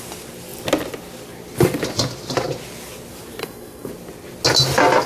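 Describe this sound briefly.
Scattered soft taps and rustles of hands handling a cloth kitchen towel and laying rinsed eggplant slices from a metal colander onto it.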